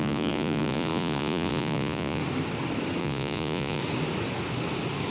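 Steady rushing noise of close-by motorbike traffic as a stream of scooters crosses the level crossing, with no single engine, horn or voice standing out.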